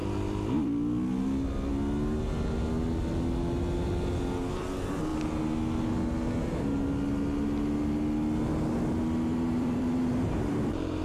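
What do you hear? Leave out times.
Husqvarna FE 350 single-cylinder four-stroke enduro motorcycle engine under way.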